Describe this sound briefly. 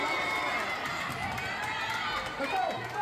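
Basketball bouncing on a gym's hardwood court during game play, with players' and spectators' voices and shouts echoing through the hall.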